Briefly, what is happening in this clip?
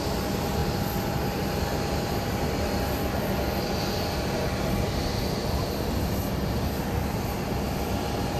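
Jet engines of an Airbus A320 airliner running steadily as it lands: a continuous even noise with a faint steady whine.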